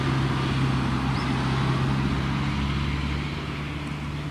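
Steady low engine hum with a faint, even rushing noise over it, easing off slightly toward the end.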